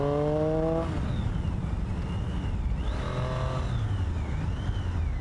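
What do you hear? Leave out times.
Triumph Street Triple's three-cylinder engine accelerating hard.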